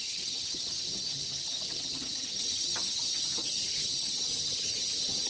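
Steady, high-pitched drone of a rainforest insect chorus, unbroken and even, with faint murmuring voices underneath.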